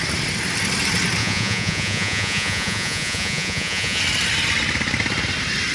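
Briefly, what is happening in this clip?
Motorcycles riding past in a steady stream, engines running and revving.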